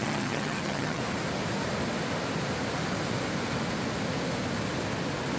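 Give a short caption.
Kaveri River rapids in high flow.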